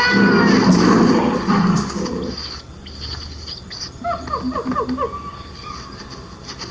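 Agitated zoo animals calling: a loud, long roaring call in the first two seconds, then a quick run of about seven short, falling monkey shrieks about four seconds in.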